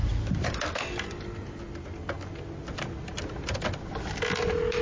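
Handset of a push-button desk telephone lifted with a clatter of clicks, then a faint dial tone and soft clicks of the keypad buttons as a number is keyed in. Near the end a double ring sounds in the earpiece, two short steady tones with a brief gap, as the call rings through.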